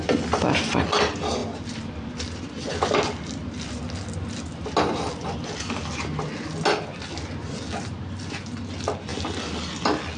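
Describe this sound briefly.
Wooden ladle stirring and mashing cooked rice and moong dal inside a steel pressure cooker.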